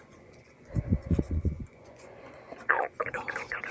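Soft handling of cardstock and peeled foam-adhesive backing, then quiet whispered muttering near the end.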